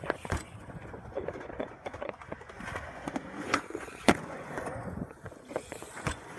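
A skateboard and a BMX bike riding on concrete: wheels rolling, with several sharp clacks and thuds as tricks are popped and landed. The loudest come about three and a half seconds in, with the skateboard, and another comes near the end, with the BMX bike.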